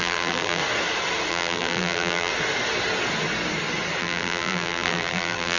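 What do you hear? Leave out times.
Hand-held hair dryer running steadily, blowing over a client's hair during a blow-dry.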